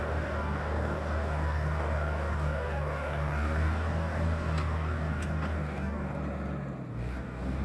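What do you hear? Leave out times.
Mahindra Arjun diesel tractor engine running steadily under load while pulling a heavily loaded sugarcane trailer.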